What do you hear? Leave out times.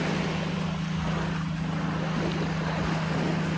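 Small waves breaking and washing up a sandy beach.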